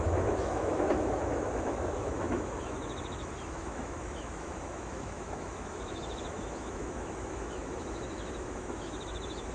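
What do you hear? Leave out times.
Toyama Chiho Railway electric train running past at a distance.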